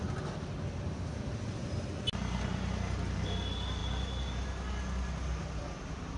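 Steady low hum of a running engine, with a single sharp click about two seconds in.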